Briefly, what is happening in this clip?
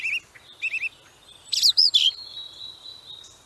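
Small birds chirping and singing.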